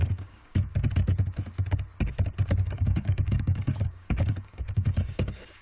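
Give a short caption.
Typing on a computer keyboard.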